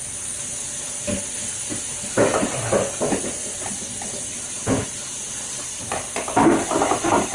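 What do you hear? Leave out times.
Plastic spoon scraping and tapping on a plate while eating, in a few light clicks and short scraping clusters, over a steady hiss.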